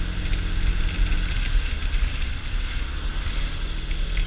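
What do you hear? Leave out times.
Honda Dio scooter's single-cylinder engine running under way, its pitch rising and falling several times as the throttle opens and closes.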